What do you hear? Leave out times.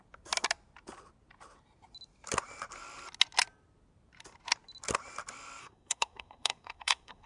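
Vintage mechanical film camera being operated.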